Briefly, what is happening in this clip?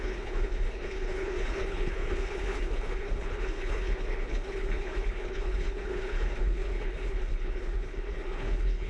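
Strong wind buffeting the microphone in a steady heavy rumble, with a constant drone running underneath.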